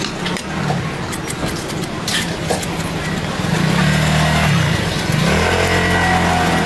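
Knife cutting and scraping the husk of a young coconut in short clicks and scrapes, with a vehicle engine running that gets louder about four seconds in and becomes the loudest sound, its pitch dipping and rising again near the five-second mark.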